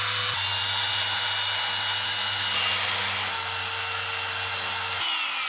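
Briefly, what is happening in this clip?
Electric orbital polisher with a foam pad buffing a resin knife handle. After a short click.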